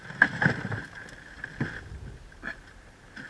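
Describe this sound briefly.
Irregular knocks and thumps as a redfish is put into a plastic ice chest on a bag of ice in a metal boat. A faint, steady high tone runs underneath.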